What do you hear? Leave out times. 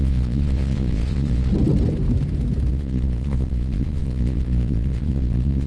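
Heavy rain on a car's roof and windshield, heard from inside the moving car, over a steady low road rumble.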